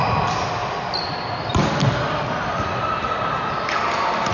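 A volleyball striking the hardwood gym floor twice in quick succession about two seconds in, each hit sharp and echoing in a large sports hall, over a steady background din of play and voices from the other courts.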